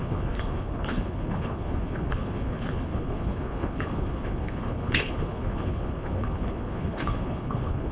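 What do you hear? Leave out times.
Close-miked mouth sounds of a person chewing a mouthful of Big Mac.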